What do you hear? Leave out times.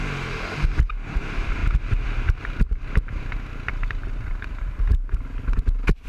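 Dirt bike engine revving and pulling through the gears while riding, heard from a helmet-mounted camera under heavy wind buffeting and frequent knocks and clatter.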